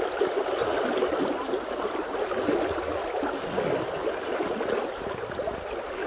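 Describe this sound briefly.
River water flowing steadily around a boat, an even watery noise with no single events standing out.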